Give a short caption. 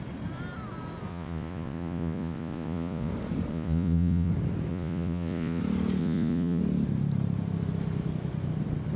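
Thunder rumbling over the sea.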